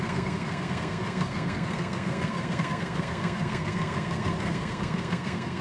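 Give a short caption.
Kubota DC105X combine harvester running close by, its diesel engine and machinery giving a loud, steady, even drone.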